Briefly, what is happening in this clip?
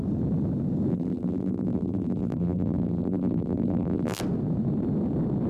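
MD 530F Cayuse Warrior light attack helicopter in flight firing its weapons.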